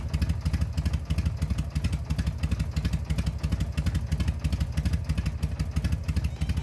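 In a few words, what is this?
motorcycle engine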